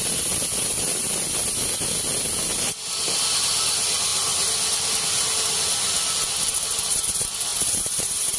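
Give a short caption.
Horizontal band sawmill sawing through a teak block: a steady, noisy rasp of the blade in the wood with a high hiss.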